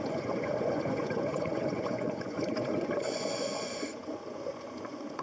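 Underwater scuba diving sound: a steady rush of regulator exhaust bubbles for about four seconds, with a brief high hiss about three seconds in, then quieter water noise with faint scattered clicks that fades out at the end.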